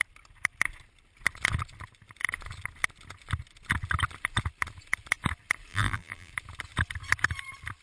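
Mountain bike clattering and knocking as it rides fast over a rocky trail, with rapid, irregular rattles and thuds from the bike and its tyres striking stones. The clatter thins out near the end.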